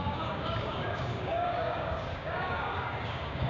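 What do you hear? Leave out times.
Indoor volleyball play in a large, echoing hall: players and spectators calling out over a steady babble of voices, with sharp hits of the ball now and then.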